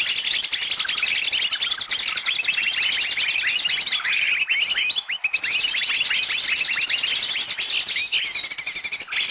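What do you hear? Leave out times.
Bird-lure recording of many small birds chirping and scolding at once: a dense, unbroken chorus of rapid high chirps and short falling calls. It is a 'noisy birds' commotion played to draw wild birds in to be trapped.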